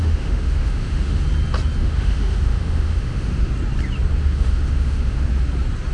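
Outdoor background noise: a steady low rumble, with a couple of brief faint high chirps and a soft click about one and a half seconds in.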